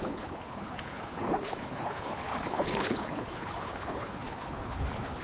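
Choppy lake water lapping and slapping in a strong wind, with wind rumbling on the microphone. A few small splashes stand out from the steady wash.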